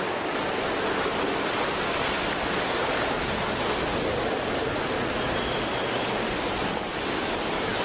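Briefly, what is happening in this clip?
Surf breaking and churning, with wind buffeting the microphone and the steady low drone of outboard engines on boats crossing the waves.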